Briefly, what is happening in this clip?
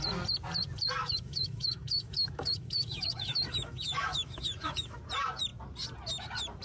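A brood of newly hatched Muscovy ducklings peeping, many short high chirps overlapping in rapid runs, over a steady low hum.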